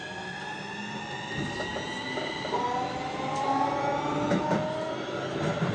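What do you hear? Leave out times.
Keikyu New 1000 series train's Siemens IGBT-VVVF inverter and traction motors whining as the train accelerates, several tones rising in pitch together.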